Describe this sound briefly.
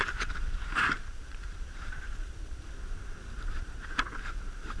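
Wind rumbling on an action camera's microphone while riding downhill through snow.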